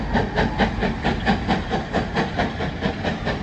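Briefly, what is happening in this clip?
Steam locomotive working a train away at speed, a quick, even beat of exhaust chuffs that fades slightly as it goes.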